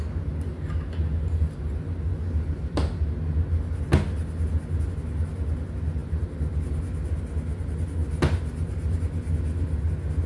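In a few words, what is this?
colored pencil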